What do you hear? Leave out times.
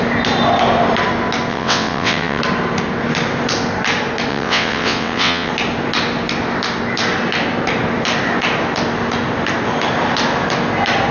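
Paida slapping on a bald scalp.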